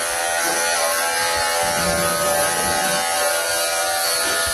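Wahl professional electric pet clippers running with a steady hum.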